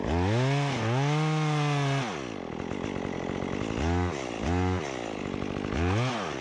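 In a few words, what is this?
chainsaw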